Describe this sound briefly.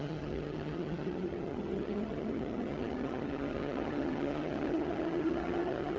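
Subway train on the platform track, its motor whine rising steadily in pitch over rumble and track noise as it gathers speed.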